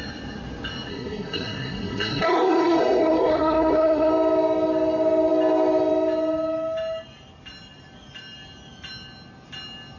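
NJ Transit ALP-46A electric locomotive sounding its multi-note horn in one long blast of about four and a half seconds, warning for a grade crossing, over the rising rumble of the approaching train. A crossing-signal bell dings about twice a second before and after the horn.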